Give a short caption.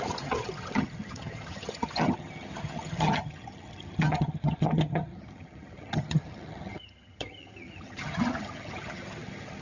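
Water splashing and sloshing as beef trotters are washed by hand in a large metal pot of water, with irregular knocks of the trotters against the pot. A shallow river runs steadily behind.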